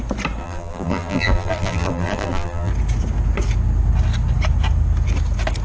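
Hard plastic clicks and knocks from a Renault Scénic II tail-light housing and its bulb holder being handled and fitted, over a low steady rumble that grows louder toward the middle.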